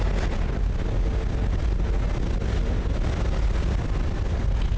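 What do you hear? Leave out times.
Hawker Siddeley/UTDC H6 subway car running at speed, heard from inside by the doors: a loud, steady, low rumble of wheels on rails and the running gear, with faint wavering tones on top.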